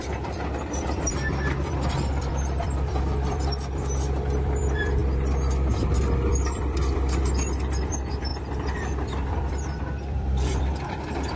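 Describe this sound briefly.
Diesel bulldozer at work: its engine runs steadily under load.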